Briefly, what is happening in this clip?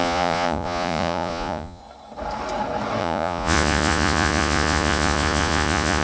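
A P-pumped 24-valve Cummins straight-six diesel is cranked hard on a 24-volt starter.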